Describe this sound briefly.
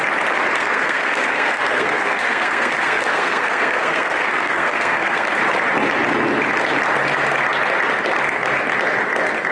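An audience applauding loudly and steadily.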